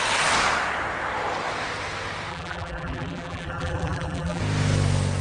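Road traffic with wind on the microphone: a vehicle passes with a rush of tyre and wind noise about half a second in, then a low engine drone builds near the end as a truck approaches.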